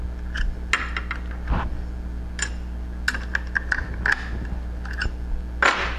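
Scattered small clicks and knocks of a laser engraver module being handled and removed from its mount on a CNC router, with a louder scraping rattle about five and a half seconds in, over a steady low hum.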